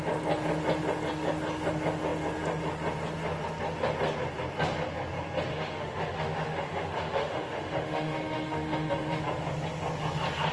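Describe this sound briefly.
Meissner 130 industrial meat grinder running: a steady electric-motor hum with a dense, even rattle from the drive.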